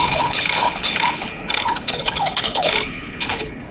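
Small cuckoo clock mechanism ticking fast and regularly, with short tinny tones among the ticks and two brief falling tones a little after two seconds; the ticking fades away after about three seconds.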